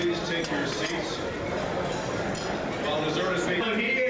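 Dinner crowd chatter, many voices talking at once, with ceramic plates and silverware clinking repeatedly as dishes are handled.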